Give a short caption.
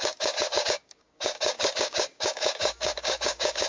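AK-style airsoft rifle firing rapid strings of shots: a short string, a brief pause.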